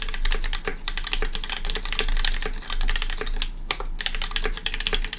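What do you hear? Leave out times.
Continuous fast typing on a Raine 40% mechanical keyboard with carbon fiber plate, Gateron Giants switches (lubed, with switch films) and JTK Raindrop keycaps: a steady stream of keystroke clacks.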